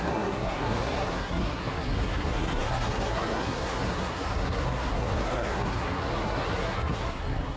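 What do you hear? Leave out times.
Surf washing onto the beach, with wind gusting against the microphone in a steady low rumble.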